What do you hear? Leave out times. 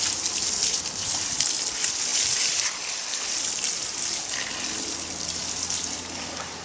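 Water trickling and splashing out of a large plastic water bottle onto the soil at the roots of freshly planted shrubs, during hand watering. It pours in spells.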